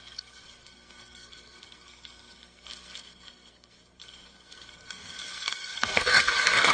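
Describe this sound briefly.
Tall dry grass leaves and stalks rustling, scraping and snapping against the camera as someone pushes through them.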